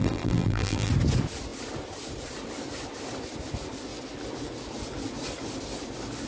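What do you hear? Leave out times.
Gloved hands wiping a rotary hammer drill with a cloth and turning it over on a bench: irregular rubbing and handling noise with a few sharp knocks.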